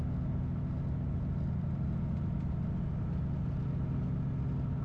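Heavy truck's engine and road noise, a steady low drone while cruising at constant speed on the highway.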